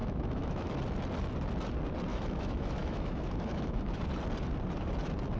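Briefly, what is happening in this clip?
Wind buffeting a microphone held out of a moving passenger train, over the train's steady running rumble on the track.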